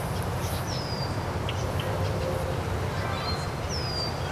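Steady low wind noise buffeting the microphone in a gusty pre-thunderstorm wind, with birds calling over it: two high whistles sliding downward, about a second in and near the end, and a few short chirps.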